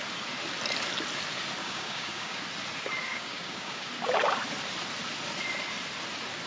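Hands rinsing and squeezing wild mushrooms in a metal pot of water, with one brief water swish about four seconds in over a steady low hiss.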